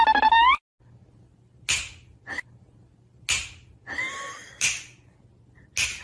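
A kitten gives one short high mew that rises at the end. Then come four sharp clicks, about a second and a half apart, over a faint low hum.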